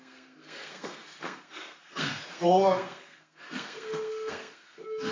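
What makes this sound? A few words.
interval timer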